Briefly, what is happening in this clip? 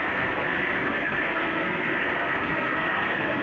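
Electric blower fan running steadily, filling an inflatable bounce house with air.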